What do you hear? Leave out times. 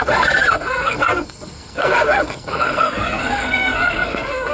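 Electric motor and gear drivetrain of a 1/10 Axial SCX10 scale crawler whining as it crawls over rock and dirt, heard from a camera mounted on the truck. The pitch rises and falls with the throttle, and it cuts out briefly several times.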